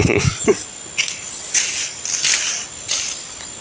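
A person's laughter trailing off in the first half-second, then quiet outdoor ambience with a few faint, brief rustling sounds.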